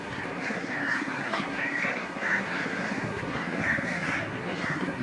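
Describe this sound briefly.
Crows cawing again and again, many short calls one after another, over a steady low rumble.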